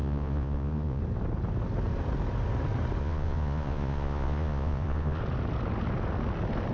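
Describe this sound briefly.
Buckeye Dragonfly powered parachute's engine and propeller running loud with a low rumble.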